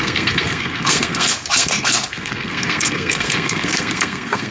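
Scattered gunfire: a dozen or more sharp shots at irregular intervals, some close together, a few well apart.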